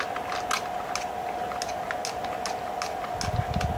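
Light, irregular clicks and taps as a plastic monitor housing is handled against a metal TV wall-mount bracket and fitted onto it, over a faint steady hum.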